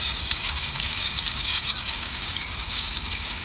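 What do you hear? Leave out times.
Clockwork motor of a 1983 Tomy Doozer wind-up toy whirring as the plastic figure walks, a steady buzzing rattle.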